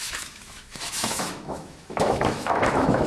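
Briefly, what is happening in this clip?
Large sheets of paper swishing and rustling as they are lifted and flipped, in four or five bursts.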